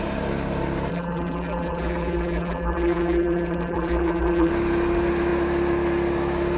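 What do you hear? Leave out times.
Small petrol engine of a concrete vibrator running steadily, driving the flexible-shaft poker that compacts freshly poured concrete, with a strong steady hum.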